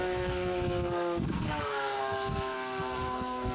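Radio-controlled P-51 Mustang model airplane's motor droning steadily overhead on its landing approach, its pitch easing a little lower about halfway through.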